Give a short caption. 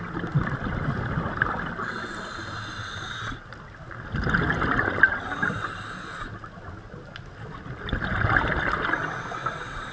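Scuba diver breathing through a regulator underwater: a hiss on each inhale.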